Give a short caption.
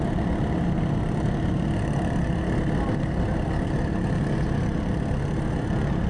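Several riding lawn mower engines idling together in a steady, continuous mixed running, with no revving.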